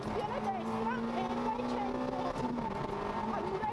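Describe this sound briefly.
Peugeot 106 Group N rally car's four-cylinder engine heard from inside the cabin, driven hard at high revs.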